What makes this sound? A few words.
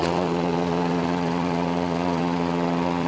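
lawn mower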